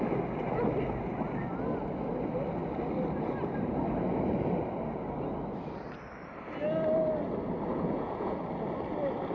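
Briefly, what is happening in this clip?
Shallow beach surf washing and rushing in whitewater, with wind on the microphone and scattered distant children's calls and shouts.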